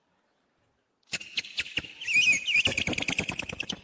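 Vocal mimicry of a bird call, done with a small whistle held in the mouth. About a second in come sharp chirping clicks, then a loud warbling high whistle that wavers in pitch. Dense clicking runs through the last second.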